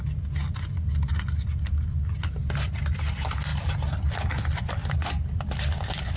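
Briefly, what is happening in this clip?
Origami paper rustling and crinkling as hands fold and press creases into a thick, many-layered paper model.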